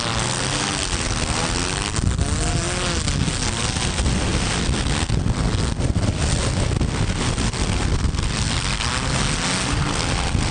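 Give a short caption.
Several demolition-derby mini-class car engines revving together, their pitches rising and falling over one another, with a few brief knocks among them.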